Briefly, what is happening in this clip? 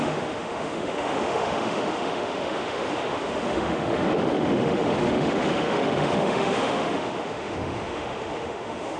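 Small sea waves washing in and out on a slipway and rocky shore.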